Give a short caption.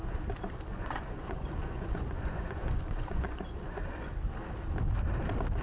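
Mountain bike riding over a rough dirt singletrack trail: tyres rolling on the dirt with a steady run of clicks and rattles from the bike, and wind rumbling on the microphone.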